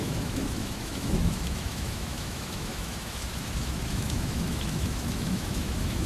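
Steady rain with rumbles of thunder, one low rumble swelling about one and a half seconds in.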